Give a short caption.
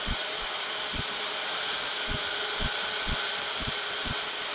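V-tail octocopter's eight electric motors and propellers droning steadily overhead, a hissing hum with a few steady whining tones.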